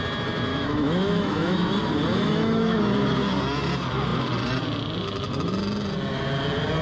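A pack of 50cc peewee dirt bikes revving away from the start, many small engines overlapping as their pitch rises and falls with each rider's throttle.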